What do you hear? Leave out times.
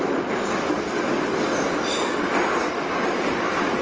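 Steady running noise of an 81-717/714 'Nomernoy' metro train heard from inside the passenger car at speed.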